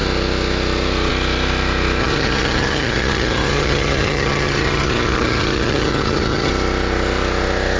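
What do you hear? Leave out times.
The 6.5 hp Predator gas engine of a 3100 psi pressure washer runs steadily under load, with the hiss of its soapy spray hitting a truck's paint.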